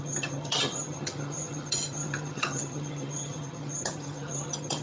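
Sharp clinks and knocks of a spoon and stainless-steel kitchen containers being handled, about six separate strikes, the loudest about two seconds in, over a steady low hum.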